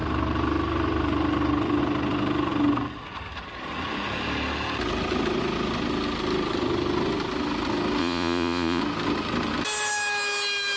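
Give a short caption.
A jigsaw cutting through a wooden board.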